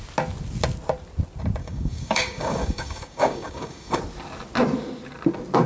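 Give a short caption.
Aviation snips cutting painted steel roof trim.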